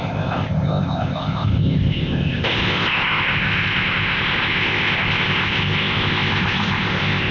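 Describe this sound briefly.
Street traffic with a vehicle engine running steadily.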